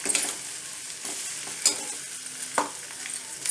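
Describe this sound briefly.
Metal spatula stirring and scraping mashed potato samosa filling in a kadai on a gas flame, with a steady sizzle of the oil underneath.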